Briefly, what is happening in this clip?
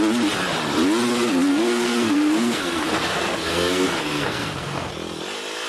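GasGas motocross bike's engine under hard riding on a dirt track, its pitch climbing and falling repeatedly as the throttle is worked through the gears and corners.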